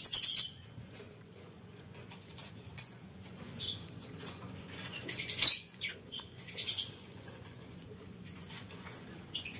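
Lovebirds chirping and squeaking in short, high, rapid bursts: one at the start, a louder one about five and a half seconds in, and a briefer one near seven seconds.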